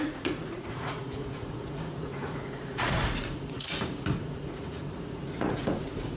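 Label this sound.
handling noise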